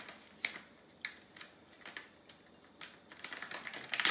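Scattered light clicks and taps from handling ingredient packaging, then a louder plastic rustle about four seconds in as a plastic bag of sliced almonds is pulled open.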